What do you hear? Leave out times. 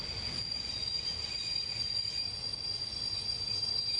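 BR Class 31 diesel locomotives hauling passenger coaches.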